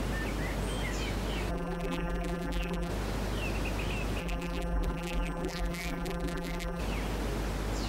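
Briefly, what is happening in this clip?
Small birds chirping and calling, many short high chirps and quick downward whistles, over a faint steady outdoor background hiss.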